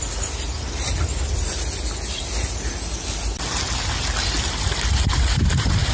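Ultrasonic aroma diffuser running, its water tank trickling and bubbling softly under a low hum. From about four and a half seconds in come loud low irregular knocks and rumbles as the plastic cover is handled and set on.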